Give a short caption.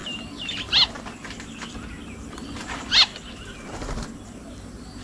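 Mynas and other birds at a feeding table calling and flapping.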